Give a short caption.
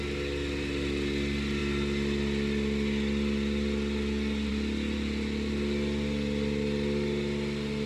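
Excavator's diesel engine running steadily at idle, heard close up from the machine itself: a continuous hum with several held low tones and no revving.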